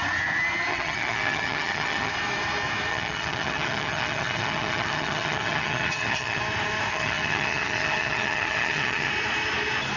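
Electric blender running a jar of mixed fruit juice: the motor spins up at the start with a rising whine, runs steadily for about ten seconds, then winds down and stops near the end.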